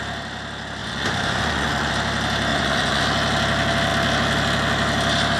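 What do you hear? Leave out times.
An Agromehanika AGT 835 TS tractor's diesel engine runs steadily while powering a Krpan 3.5 E forestry winch.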